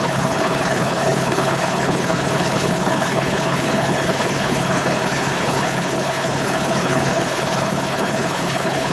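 Helicopter cabin noise in flight: a steady, loud engine and rotor drone with a constant whine above it.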